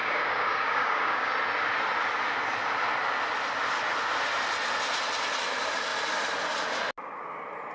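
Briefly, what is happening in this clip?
Jet engines of a widebody airliner on the runway after touchdown.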